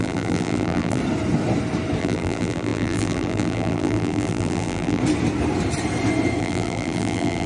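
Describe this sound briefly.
KRL JR 205 electric commuter train running close past on curved track: a steady rumble of wheels on rail, broken by clacks as the wheels cross the rail joints.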